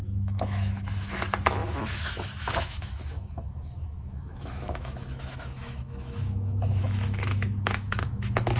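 Paper rubbing and rustling as a graphic novel's pages are handled and turned, in scattered short scrapes over a steady low hum.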